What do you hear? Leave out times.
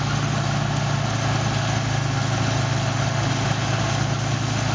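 Bizon Gigant combine harvester running steadily while cutting grain: its diesel engine and machinery make an even, unbroken low drone.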